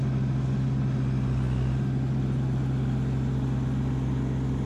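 Kubota LX2610 compact tractor's three-cylinder diesel engine running steadily under load, driving its front-mounted snowblower, with the rush of snow thrown from the blower chute.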